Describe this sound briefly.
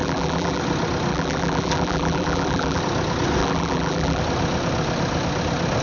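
JCB backhoe loader's diesel engine running steadily.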